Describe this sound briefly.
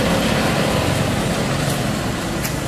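A passing motor vehicle.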